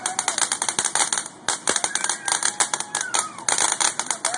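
Ground fountain firework crackling: a rapid, irregular string of sharp snaps and pops, with a brief lull a little before two seconds in.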